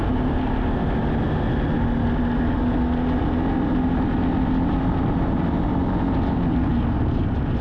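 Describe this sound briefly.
Road noise of a vehicle travelling along a multi-lane highway: a steady low rumble with an engine hum that drifts up and down in pitch.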